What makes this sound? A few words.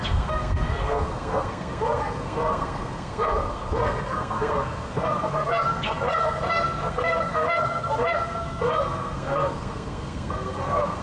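goose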